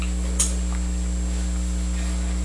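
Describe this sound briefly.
Steady low electrical hum, with a few faint clicks scattered through it.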